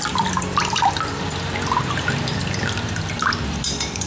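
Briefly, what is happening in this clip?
Water splashing and dripping.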